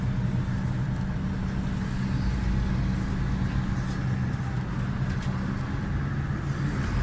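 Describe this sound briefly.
City bus running along the street, heard from inside the passenger cabin: a steady low engine hum with road and tyre noise.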